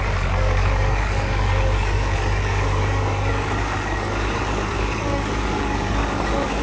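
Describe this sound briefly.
Diesel engine of a Komatsu D20P bulldozer running steadily at work, its level swelling and easing.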